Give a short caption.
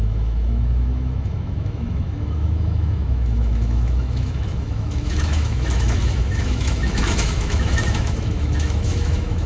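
Interior sound of a diesel double-decker bus pulling away.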